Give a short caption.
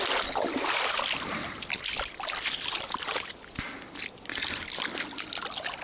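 Water splashing and sloshing in irregular bursts, as a hooked fish thrashes at the surface while being brought in.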